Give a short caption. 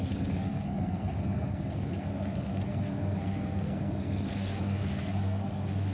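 Boat engine running at a steady speed, a deep, even drone with water and wind noise over it.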